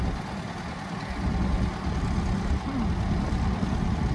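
1948 Case LA tractor's four-cylinder engine running steadily at low revs.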